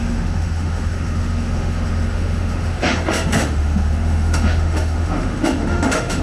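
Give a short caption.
Hyundai 290LC-9 crawler excavator's diesel engine running steadily under load as it tracks up steel ramps onto a lowbed trailer.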